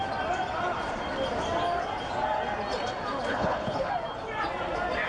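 Players and onlookers shouting on a hard outdoor court, with several sharp knocks of a football being kicked and bouncing on the court surface.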